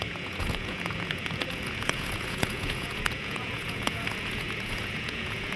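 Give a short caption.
Triplex TXF566 'Rain' ground fountain firework burning: a steady spraying hiss with scattered sharp crackles, growing louder as the spark column builds.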